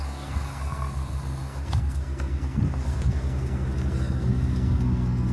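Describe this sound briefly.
An engine idling steadily, a low even hum with a pulsing beat.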